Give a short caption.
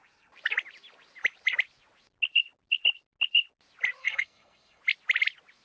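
Male common quail calling.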